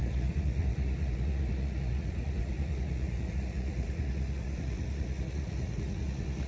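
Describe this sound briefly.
Pickup truck engines idling: a steady low rumble.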